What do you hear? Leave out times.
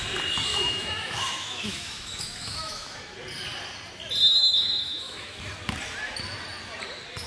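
Basketball game in an echoing gym: voices of players and onlookers, ball bounces and shoe noise on the hardwood.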